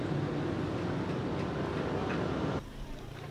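Steady outdoor street noise with a low traffic rumble. About two and a half seconds in it drops abruptly to a quieter low hum.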